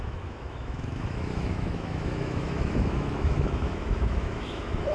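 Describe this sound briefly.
Wind rushing over the microphone with the engine and road noise of a Yamaha motor scooter riding at low city speed.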